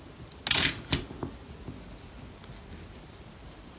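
A short, sharp handling noise a little under a second in, then a fainter click, as stripped copper wire ends are handled close to the microphone; otherwise near silence.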